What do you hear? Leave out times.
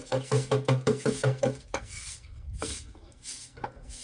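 Soft, regular swishing strokes, first of hands washing rice in a bowl of water and later of a straw broom sweeping a dirt yard.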